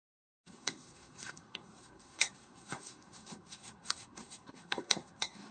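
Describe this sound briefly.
Spoon and wooden spatula working ground meat in a glass bowl, knocking and clinking irregularly against the glass.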